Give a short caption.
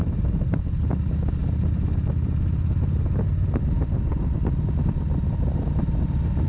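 Motorcycle engine running steadily while riding at road speed, with no clear revving or shifting.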